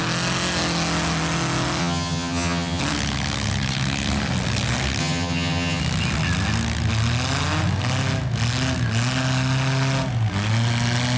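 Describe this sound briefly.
Several four-cylinder demolition-derby cars running hard, their engine notes rising and falling and overlapping as they rev.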